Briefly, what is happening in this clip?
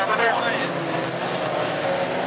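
Engines of several small race cars revving up and down as they race, their pitch rising and falling with acceleration and braking.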